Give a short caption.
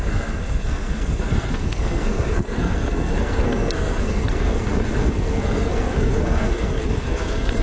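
Wind on the microphone and mountain bike tyres rumbling over a dirt forest singletrack, with the bike rattling.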